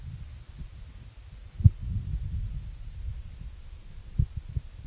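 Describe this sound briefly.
Wind buffeting an outdoor microphone.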